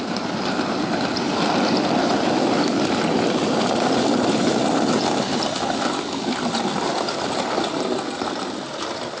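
Model railway locomotive and its goods wagons rolling along the track: a steady rumble of motor and wheels with faint ticking. It grows louder as the train passes close by about halfway through, then fades as it draws away.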